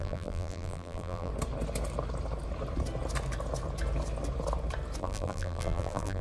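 A pot of red curry sauce with coconut milk boiling, with many small irregular bubbling pops, as broccoli florets are dropped into it.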